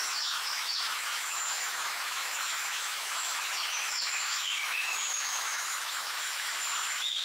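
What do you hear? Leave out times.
Recently fledged blue-and-white flycatcher chick giving short, high calls, repeated at irregular intervals, over a steady background hiss.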